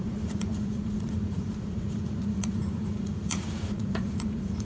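Knitting needles clicking faintly and irregularly as stitches are worked along a row, with one louder click about three seconds in. A steady low hum runs underneath.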